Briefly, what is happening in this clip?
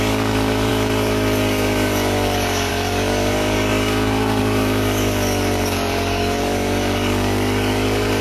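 Balwaan BX-35 side-pack brush cutter with a 35cc four-stroke petrol engine, running at high speed while its blade cuts through tall grass stalks.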